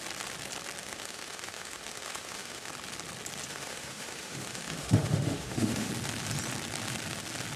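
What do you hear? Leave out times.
Steady hiss of rain falling.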